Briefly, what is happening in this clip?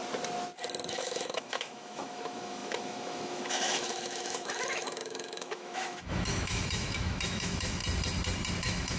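Small clicks and taps.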